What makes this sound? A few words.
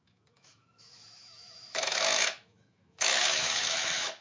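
cordless drill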